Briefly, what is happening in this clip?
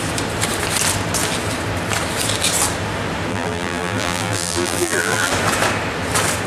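Paper and cardboard packaging rustling and crinkling as a small boxed CPU water block is unpacked by hand, with scattered clicks and handling knocks over a steady low hum.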